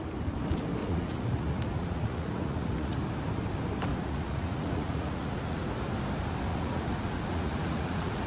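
Steady rushing of a large waterfall, the Great Falls of the Passaic River pouring over a wide rock ledge.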